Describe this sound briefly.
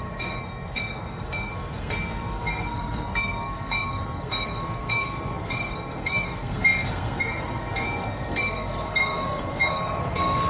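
Norfolk Southern GP38-2 freight locomotive rumbling past at slow speed, its EMD 16-645 two-stroke diesel running under load.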